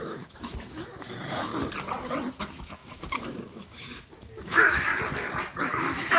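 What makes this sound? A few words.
dog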